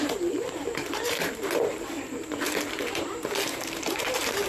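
Plastic courier mailer crinkling and rustling as it is cut and pulled open by hand, in irregular crackles with a sharper crack about one and a half seconds in.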